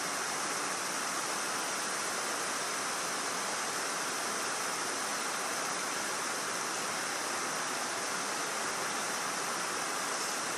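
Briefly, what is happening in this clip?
Water rushing over a river dam: a steady, even rushing noise that does not change.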